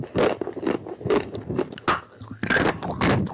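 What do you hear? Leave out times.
Chunks of dry Turkestan white clay being bitten and chewed close to the microphone: a dense, continuous run of sharp crunches and cracks.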